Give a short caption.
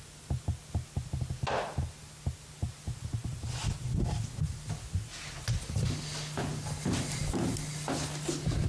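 Handling noise from a handheld camcorder carried low by someone walking.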